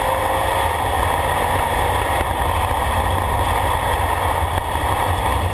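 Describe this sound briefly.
Off-road race vehicle's engine running steadily at speed, with tyre and gravel noise, heard from inside the caged cockpit.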